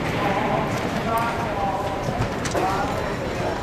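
Voices talking over a steady outdoor bustle, with hard footsteps knocking on wooden boardwalk planks.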